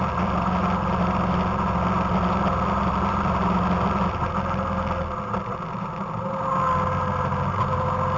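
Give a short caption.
Motorcycle engine running steadily under way along a winding road.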